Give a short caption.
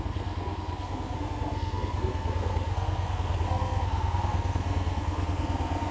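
Victory Vision Tour's V-twin engine idling steadily.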